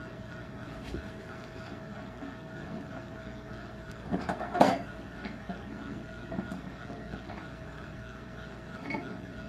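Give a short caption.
Wrench clinking against brass plumbing fittings as a threaded fitting on the well-tank tee is tightened.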